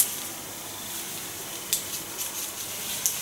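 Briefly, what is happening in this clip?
Hairdressing scissors cutting wet hair.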